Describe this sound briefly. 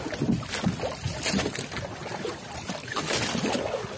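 Choppy sea water sloshing and slapping against the hull of a small fishing boat.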